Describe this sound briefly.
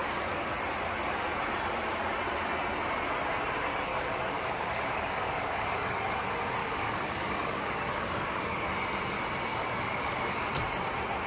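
Steady cabin noise inside an Airbus A380 airliner, an even rush that holds level throughout.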